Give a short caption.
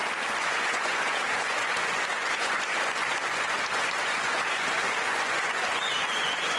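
Large audience applauding: dense, steady clapping that holds at one level throughout.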